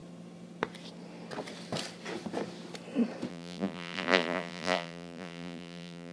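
A paper book being handled and set down: a sharp tap a little under a second in, then a run of irregular page and cover rustles and small knocks, loudest about four seconds in.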